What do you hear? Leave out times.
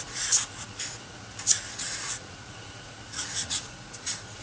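Sharpie fine-point felt-tip marker scratching faintly across paper in a series of short strokes as numbers are written out, over a steady low hum.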